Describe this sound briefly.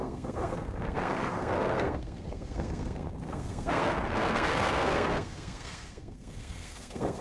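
Wind buffeting the microphone of a camera moving fast down a ski slope: a loud, rumbling rush that swells and drops in surges.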